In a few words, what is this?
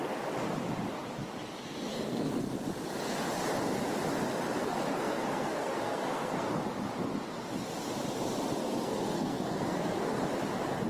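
ocean waves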